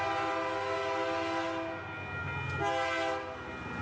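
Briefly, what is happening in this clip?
Railroad crossing bell ringing steadily while an approaching freight locomotive's air horn sounds the grade-crossing signal.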